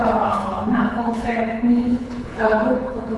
Pasteurova, Ústí nad Labem-Ústí nad Labem-město, Česko - Lecture History of Photograph No.1
Lecture. History of photograph_ No.1 Room 420
2 October 2017, 14:00